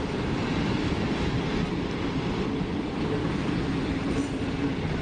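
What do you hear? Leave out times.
A Romanian LDH 1250 diesel-hydraulic shunting locomotive runs hard as it passes, with a steady low rumble. Its passenger coaches roll by behind it, with brief high wheel squeals now and then.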